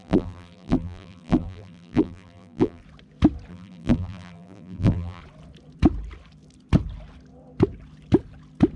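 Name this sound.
catfish clonk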